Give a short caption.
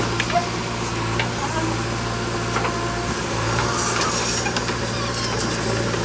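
JCB 3DX backhoe loader's diesel engine running steadily under hydraulic load as the backhoe digs and dumps soil, with scattered clanks and knocks from the bucket and arm.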